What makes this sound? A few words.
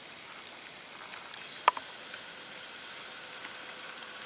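camera handling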